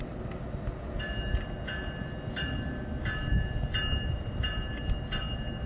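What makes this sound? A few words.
train horn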